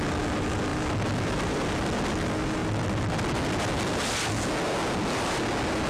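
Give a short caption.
Steady rush of wind buffeting the microphone of a camera riding on a motorcycle at highway speed.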